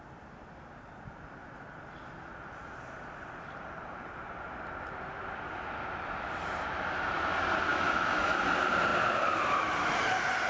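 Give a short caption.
Amtrak Northeast Regional passenger train hauled by a Siemens ACS-64 electric locomotive passing at speed.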